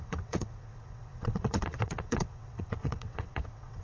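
Computer keyboard typing: a run of irregular keystroke clicks, with a short pause about a second in and a quick flurry of keys after it.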